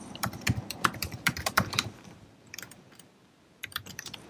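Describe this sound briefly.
Typing on a computer keyboard.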